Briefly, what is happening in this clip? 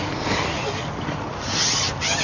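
Carbon fishing pole being shipped out, its sections sliding through the angler's hands in a series of rubbing, hissing strokes.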